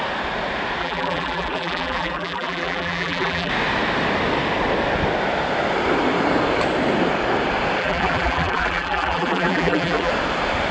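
Ocean surf washing on the beach, with wind blowing on the microphone. A loud low buffet comes just before the end.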